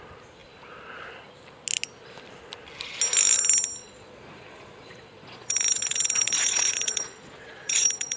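Spinning reel's drag clicking in three fast, ringing bursts as a hooked bass pulls line out against it.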